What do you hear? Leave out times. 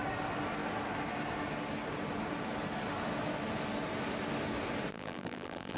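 Hydraulic mold flipper running under power, a steady machine noise with a constant low hum and a thin high whine as its turning body tilts.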